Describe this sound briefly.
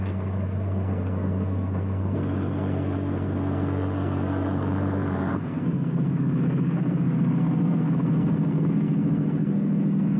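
Heavy diesel engine of a dragline excavator running steadily under load.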